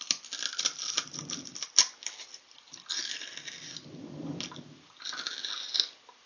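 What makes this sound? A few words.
chewing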